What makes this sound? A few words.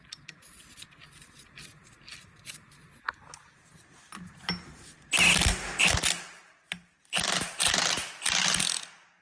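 ratchet wrench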